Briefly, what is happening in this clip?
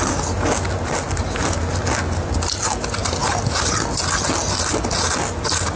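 Frosty ice balls bitten and chewed close to a lapel microphone: a dense run of crisp crunches and crackles.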